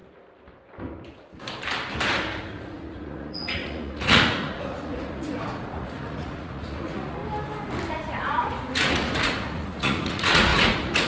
Im Eingangsbereich des Museums Folkwang. Der Klang zweier großer Doppeltüren aus Glas und Metall beim Öffnen und Schliessen durch die Besucher.
At the entry of the museum Folkwang. The sound of two double doors out of glas and metal. The sound of the opening and closing by the museum visitors.
Projekt - Stadtklang//: Hörorte - topographic field recordings and social ambiences